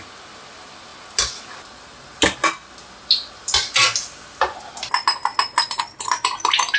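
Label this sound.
deep frying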